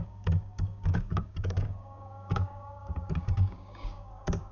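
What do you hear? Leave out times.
Computer keyboard being typed on.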